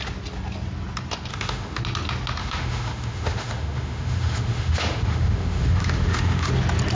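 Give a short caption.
Hard plastic of a toy drone and its remote controller being handled: scattered light clicks and taps.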